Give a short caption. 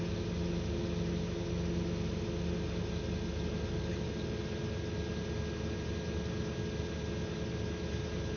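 Scania N230UD OmniDekka double-decker bus's diesel engine, heard from inside the passenger saloon.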